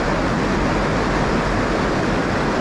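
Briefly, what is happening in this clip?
Water of a rocky mountain trout stream rushing over stones, a steady rush with no pauses.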